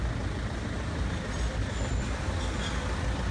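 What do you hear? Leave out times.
Steady low rumble of road traffic on a city street, with the engines of a police van and patrol car running close by.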